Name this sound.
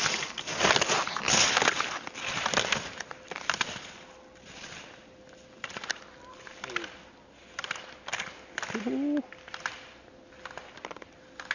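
skis on snow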